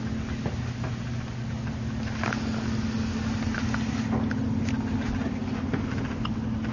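A steady low mechanical hum, with a few light clicks and knocks over it.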